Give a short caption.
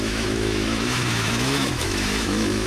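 KTM SX-F Factory Edition four-stroke single-cylinder motocross engine being ridden hard.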